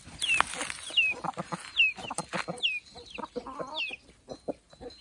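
Free-range chickens clucking softly as they forage, with a string of short, high, falling chirps repeating about once a second.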